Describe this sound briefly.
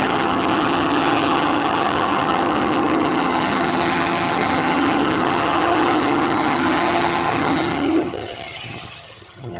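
Harbor Freight Chicago Electric dual-action polisher with a 4-inch orange foam pad running steadily at a constant speed, compounding a painted fender panel.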